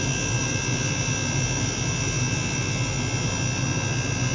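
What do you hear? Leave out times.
Small electric liquid-circulation pump running steadily, pushing water through plastic tubing into a small tank: a continuous low hum with several thin, steady high-pitched tones above it that shift slightly a couple of times.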